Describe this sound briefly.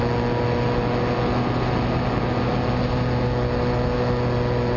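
Petrol engine and propeller of a Piper L-4 Grasshopper model plane running at steady high throttle, heard close up from the airframe.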